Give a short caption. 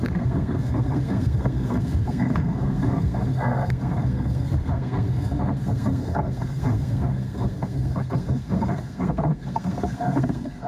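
Windsurf board and sail under way on open water: a steady rush of wind and water.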